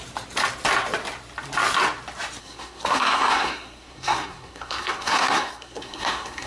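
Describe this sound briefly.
Dried plaster volcano casts being scraped with small scraper sticks to clean off the mold lines: irregular scratching strokes with a few sharp clicks.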